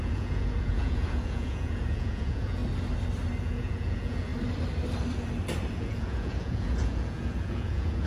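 BNSF intermodal freight train's trailer and container cars rolling steadily past, a continuous low rumble of wheels on rail, with an occasional sharp clack, the clearest about five seconds in.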